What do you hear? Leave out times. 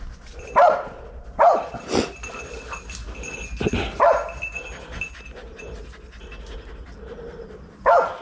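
Hunting dogs barking: about ten sharp single barks at irregular intervals, with a few close pairs.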